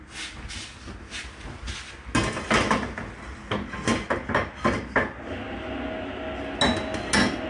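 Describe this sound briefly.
Dishes and a stainless steel pan clattering and knocking against the wire racks of a loaded dishwasher as they are handled: a long series of sharp knocks and clinks.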